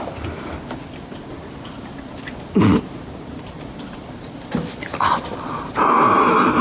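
Kittens play-fighting on carpet: soft scuffling and light clicks, a sharp louder noise about two and a half seconds in, and a louder noisy sound lasting about a second near the end.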